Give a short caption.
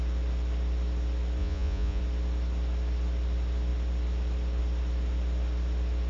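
Steady electrical mains hum from the nest-camera audio: a strong low drone with a few fainter higher tones over an even hiss, unchanging throughout, with no sounds from the owl.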